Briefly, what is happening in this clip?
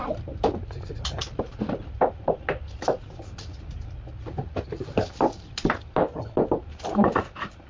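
Irregular clatter of short wooden knocks and clicks as offcut blocks of lumber are picked up and set down on the concrete floor and a tape measure is worked across a frame.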